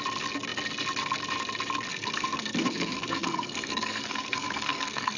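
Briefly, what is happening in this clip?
Lighter-fluid fire burning at the mouth of a heated aluminium Sundrop bottle can: a steady rushing hiss, like gushing vapour, full of fine crackles, with a thin steady tone running through it.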